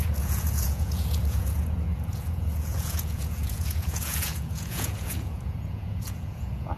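Footsteps and clothing rustle on grass as a disc golf putter is thrown, heard as a few short scuffs and clicks in the second half, over a steady low background rumble.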